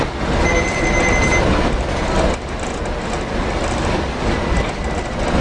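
Steady rumbling ride noise of a moving vehicle, with a brief high steady tone about half a second in.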